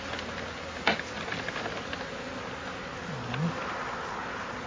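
Honeybees buzzing steadily in an open hive while a wooden frame is pried up and lifted out. A sharp wooden knock about a second in, a few lighter ticks, and a single bee's hum that dips and rises near the middle.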